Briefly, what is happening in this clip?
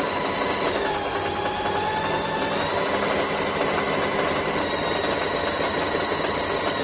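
Janome 523H electric sewing machine stitching two layers of fabric together at a steady speed.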